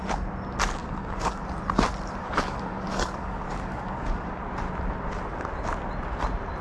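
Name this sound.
footsteps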